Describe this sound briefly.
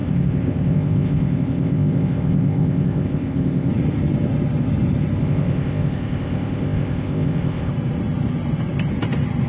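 Steady low rumble of a car heard from inside the cabin while it drives, with a few faint ticks.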